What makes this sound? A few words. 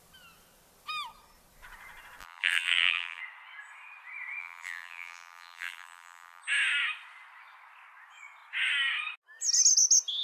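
birds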